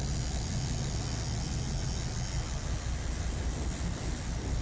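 Charter sportfishing boat underway: a steady low engine rumble under an even hiss of wind and water.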